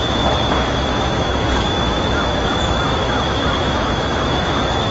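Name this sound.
insects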